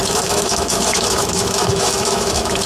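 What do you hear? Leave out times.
Small plastic toy diggers scraping and crunching through gravelly soil, in scattered small ticks and crackles, over a faint steady hum.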